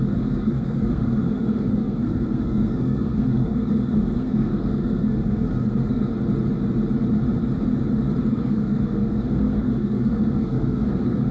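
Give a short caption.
Steady cabin drone inside a Ryanair Boeing 737-800 on its descent to land: engine hum and air rushing past the fuselage, heard from a window seat. The level holds even throughout, with no changes in engine power.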